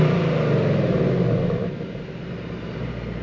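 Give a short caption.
2020 Ford Mustang GT's 5.0-litre V8 with a Mishimoto X-pipe, its exhaust set to quiet mode, being free-revved behind the car.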